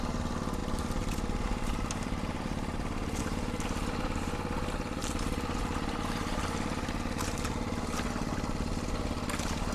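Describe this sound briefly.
Small generator engine running steadily at a constant speed.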